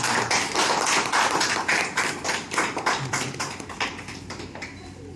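A small audience clapping; the applause thins out and dies away about four seconds in.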